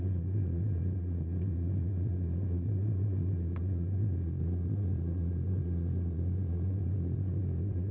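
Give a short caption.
Steady drone of an ATR 72 turboprop's engine and propeller in cruise, heard inside the passenger cabin, with a strong low hum.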